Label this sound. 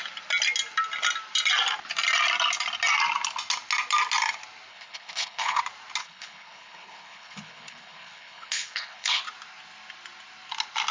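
drink pouring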